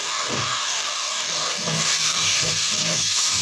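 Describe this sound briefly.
Water poured into a pot of hot frying masala, hissing and sizzling in the oil, while a wooden spoon stirs and scrapes the aluminium pot.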